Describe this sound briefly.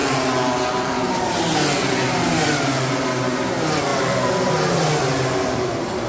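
MotoGP race bikes passing at speed, several engine notes overlapping and gliding up and down in pitch as they accelerate, shift and go by.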